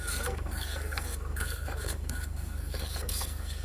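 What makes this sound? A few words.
stirring spoon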